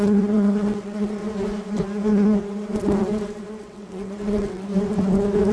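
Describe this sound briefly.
Many honeybees buzzing together in a continuous low drone that swells and fades.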